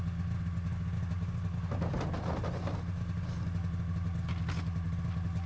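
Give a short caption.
Polaris Indy 440 snowmobile's two-stroke engine idling steadily.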